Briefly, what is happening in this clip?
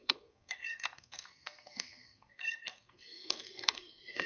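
Rapid, irregular sharp clicks and taps.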